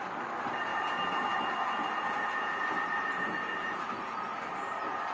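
Model railway train running on the layout's track: a steady rumble of wheels on rail, with a thin, even electric-motor whine from about half a second in that stops a few seconds later.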